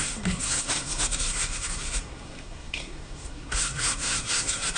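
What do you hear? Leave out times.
A bristle brush scrubbing over a wet leather bellows panel, a run of quick scratchy strokes.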